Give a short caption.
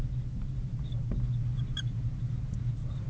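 Marker writing on a glass lightboard: a few short, high squeaks and light ticks as the tip drags across the glass, over a steady low hum.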